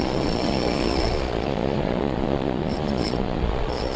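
Surf washing against a rock ledge with wind on the microphone, and the high whirring of a spinning fishing reel in short spells, for the first second or so and again near the end, while a hooked mackerel tuna is fought.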